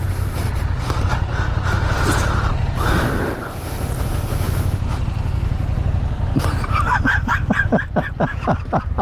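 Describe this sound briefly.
Adventure motorcycle engine running at low speed while riding slowly, a steady low rumble heard from the rider's own bike.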